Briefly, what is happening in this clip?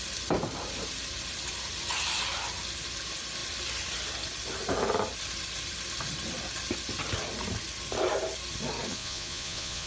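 Sliced onions sizzling as they sauté in butter in a pot, with occasional knocks and scrapes of a spoon stirring them.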